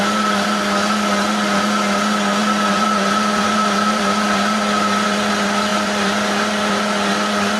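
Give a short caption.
Vitamix blender motor running steadily through a thick chocolate kale smoothie of banana, apple, carrot, kale, peanut butter and almond milk.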